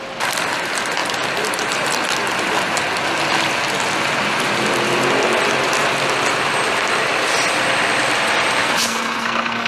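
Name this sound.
truck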